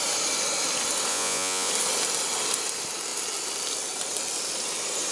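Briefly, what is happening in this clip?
Portable gas camping stove burner running with a steady hiss under a tray of food.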